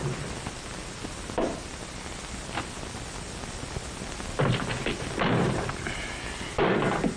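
Scattered knocks and thunks of a metal tumbler and a cupboard being handled on a kitchen shelf: about half a dozen separate clunks spread over several seconds, the loudest a little past halfway.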